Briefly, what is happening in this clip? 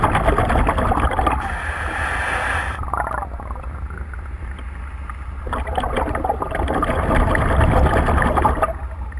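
A scuba diver's regulator underwater.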